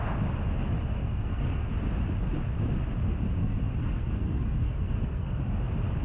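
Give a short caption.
Steady rumble of tyre and wind noise from a car driving along at moderate speed.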